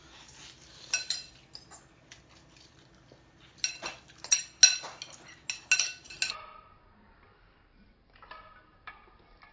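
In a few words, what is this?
cutlery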